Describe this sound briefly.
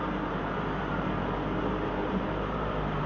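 Kubota MX5400 tractor's four-cylinder diesel engine running steadily under load while the tractor drives across a dirt floor, grading it with a rear blade.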